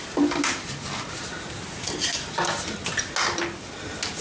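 White PVC pipes and T fittings knocking and clicking as they are handled and pushed loosely together. The sound is a scattering of faint, sharp taps, some with a short ring, and the loudest comes a little over three seconds in.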